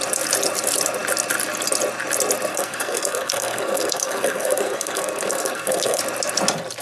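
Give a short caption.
Kitchen faucet running into a stainless steel sink while hands are washed under the stream.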